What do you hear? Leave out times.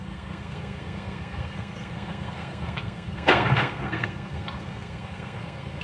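Kobelco long-reach excavator's diesel engine running steadily under load.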